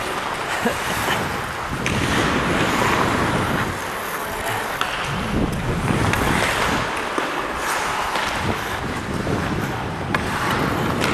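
Ice hockey skate blades scraping and carving the ice in repeated strides, swelling and fading with each push, with a few sharp clicks.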